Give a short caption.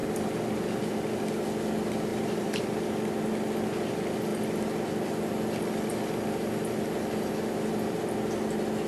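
Tornado vortex machine running: a steady, even fan-motor hum with a low drone, broken by a few short sharp ticks.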